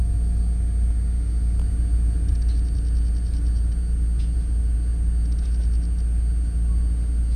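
Steady low rumble of a passenger train rolling slowly on the rails, heard from inside the coach. Two short runs of rapid high ticks come about two seconds in and again near the end.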